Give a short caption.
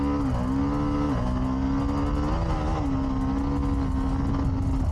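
TVS Apache RR 310's single-cylinder engine under acceleration.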